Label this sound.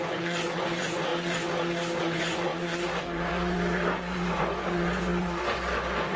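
hand mixer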